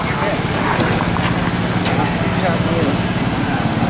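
An engine running steadily with a low, evenly pulsing hum, under background voices.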